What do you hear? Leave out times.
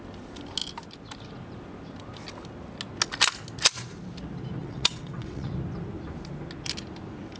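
Sharp metallic clicks and clacks from a WE M4 RIS gas-blowback airsoft rifle being handled: about a dozen single snaps spread out.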